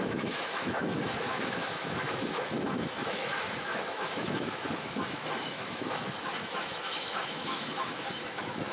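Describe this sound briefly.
Victorian Railways J-class steam locomotive J549 pulling away with a mixed goods train.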